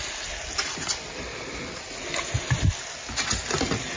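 Raw bratwursts laid by hand into a cold nonstick frying pan, making a few soft thuds and small knocks, the strongest about three seconds in. Under them runs a faint steady hiss from peppers and tomatoes sautéing in olive oil in the next pan.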